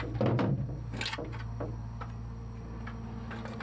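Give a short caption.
A handful of sharp knocks and clunks from metal parts or tools being handled.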